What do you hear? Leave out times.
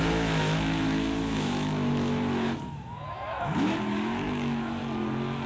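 Lifted mud-racing pickup truck's engine revving hard as it charges through the mud pit.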